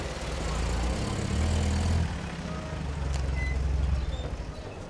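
Old military truck's engine running as it drives up and pulls to a stop, the low drone shifting in pitch and then dying away about four seconds in. A single sharp click a little after three seconds.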